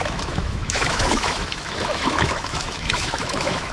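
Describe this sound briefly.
Packraft being paddled across choppy water: water splashing and slapping close to the microphone with paddle strokes, over a low rumble of wind on the mic.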